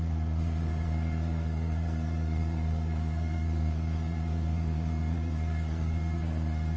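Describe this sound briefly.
Steady drone of a helicopter heard from inside the cabin: a low hum with several higher steady tones above it and a faint hiss, unchanging throughout.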